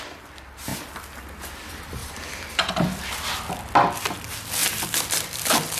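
Clear plastic wrap crinkling and rustling as hands pull it off a wrapped metal pipe, with a sharp knock about three and a half seconds in.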